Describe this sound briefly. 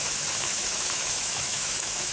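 Chakli dough spirals deep-frying in hot oil.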